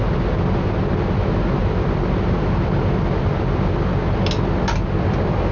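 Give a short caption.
Small wood lathe running steadily while a turning tool works the spinning spoon blank.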